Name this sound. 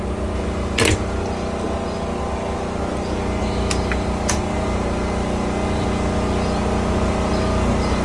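car engine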